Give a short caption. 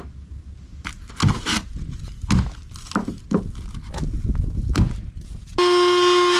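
Corded angle grinder cutting a vent hole through the camper's outer wall, running steadily with a high whine.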